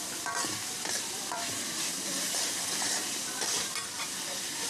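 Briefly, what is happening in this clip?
Onion and spice pastes sizzling in hot oil in a metal karai, stirred with a metal spatula that scrapes and clicks against the pan over and over.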